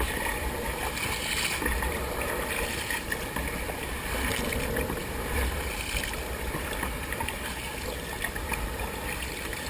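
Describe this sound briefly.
Sea water splashing and lapping around a plastic sit-on-top kayak as the paddle blades dip in stroke after stroke, over a steady rush of wind and water.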